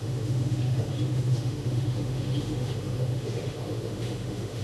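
Steady low electric hum of running aquarium equipment, with faint bubbling and dripping from air-driven sponge filters and an airstone in the tanks.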